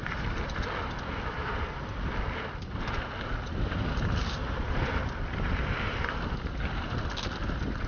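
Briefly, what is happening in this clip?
Wind rushing over the camera microphone while a mountain bike rides fast down a dirt singletrack, with the tyres running over the dirt and many short rattles and knocks from the bike over rough ground.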